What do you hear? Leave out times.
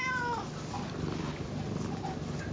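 Domestic cats being stroked.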